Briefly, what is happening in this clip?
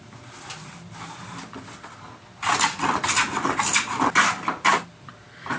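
Wooden scrub plane taking rough cuts across a tough, wild-grained walnut board.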